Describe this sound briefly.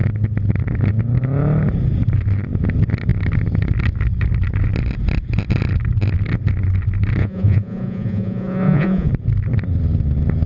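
Subaru Impreza WRX STI rally car's turbocharged flat-four engine driven hard on snow.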